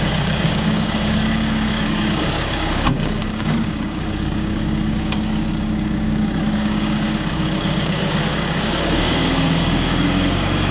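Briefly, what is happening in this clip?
Kubota M6060 tractor's four-cylinder diesel engine running steadily.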